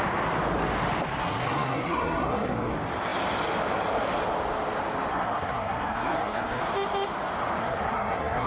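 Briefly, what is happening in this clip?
Steady traffic noise of lorries and cars passing on a dual-carriageway road.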